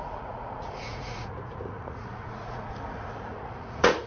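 A low steady hum with a brief hiss about a second in, then a single sharp knock near the end.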